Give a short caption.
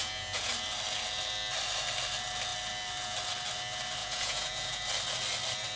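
Philips Norelco MG9000 cordless all-in-one trimmer, fitted with the body-trimmer head and its skin guard removed, running steadily as it cuts facial stubble. Its buzzing hum dips briefly in pitch a few times.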